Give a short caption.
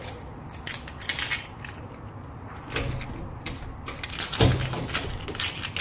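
A bunch of keys jangling and clicking against a door lock as keys are tried in it one after another.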